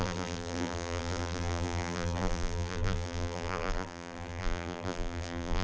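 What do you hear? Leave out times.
Enduro mountain bike descending a dirt and gravel trail at speed: a steady rush of tyre and wind noise, broken by frequent clicks and rattles from the bike over bumps and a few heavier thumps.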